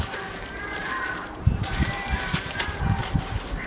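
Plastic packaging rustling and crinkling as compressed sleeping bags in clear bags are handled and stacked on a vehicle bonnet, with a series of dull low bumps from about halfway through.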